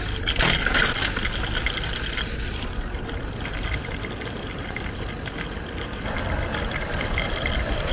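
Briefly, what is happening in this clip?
Riding noise from a bicycle: wind buffeting the handlebar-mounted camera's microphone over the rumble of the tyres on the street.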